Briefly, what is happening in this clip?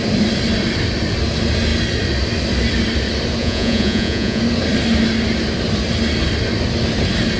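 Freight train of coal gondolas rolling past at speed: a steady, loud rumble and rattle of steel wheels on rail, with a thin metallic wheel squeal running over it.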